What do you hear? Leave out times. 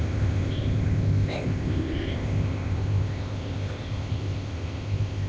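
Steady low rumble of roadside traffic.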